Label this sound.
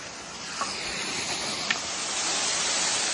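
stream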